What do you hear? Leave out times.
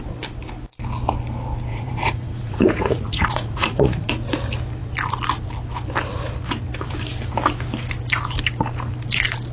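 Close-miked bites and chewing of a chocolate protein cookie: sharp, crisp crunches at irregular intervals.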